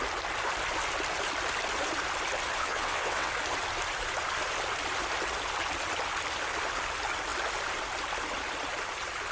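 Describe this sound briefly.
Small forest spring trickling over rocks.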